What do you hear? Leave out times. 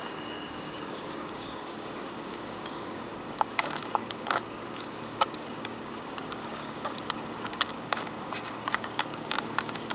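Steady low drone of a passenger boat's engine as it motors slowly out of a canal lock.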